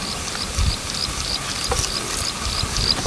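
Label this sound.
cricket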